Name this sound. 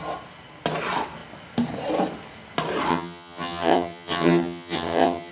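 stirring spoon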